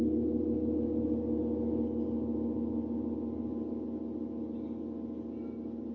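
A large gong ringing out from a single stroke, its tones slowly dying away.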